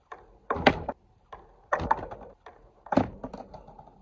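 Skateboard clattering on concrete: a series of sharp cracks and clacks about a second apart, the loudest about a second in, with weaker knocks between.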